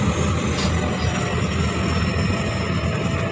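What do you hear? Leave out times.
Small passenger plane's engine running as heard inside the cabin while taxiing after landing: a steady low drone with a faint thin whine that slowly falls in pitch.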